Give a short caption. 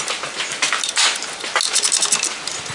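Hand ratchet clicking in short irregular runs as the camshaft bearing cap bolts on a BMW M52 cylinder head are drawn down a little at a time, so the new camshaft is not cracked.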